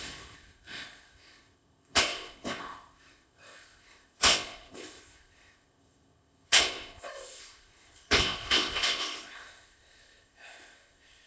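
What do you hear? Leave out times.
Barbell loaded with rubber bumper plates dropped onto a rubber floor mat after each deadlift.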